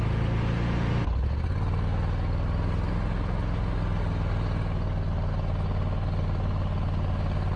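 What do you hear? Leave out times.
Argo Aurora 950 Huntmaster 8x8 engine running steadily under varying load, its pitch shifting up and down as it is driven.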